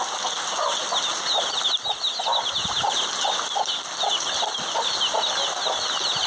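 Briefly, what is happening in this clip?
Heavy rain falling steadily, an even hiss.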